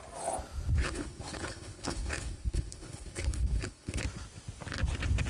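Irregular low rumbling that swells and fades, with scattered sharp clicks and knocks, the loudest about one and a half seconds in and a cluster around four and a half seconds in. No steady engine sound.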